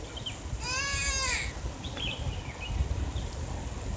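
A single drawn-out animal call about a second in, lasting just under a second, rising and then falling in pitch.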